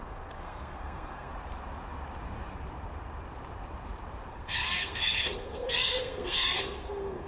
Maintenon, France - The jay
A jay fighting with a blackbird, in a rural landscape.
29 July 2016, ~08:00